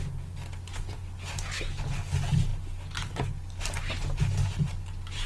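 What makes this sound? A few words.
book pages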